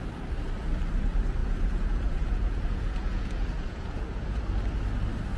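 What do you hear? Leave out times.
City street ambience in the rain: a steady hiss of rain and passing traffic.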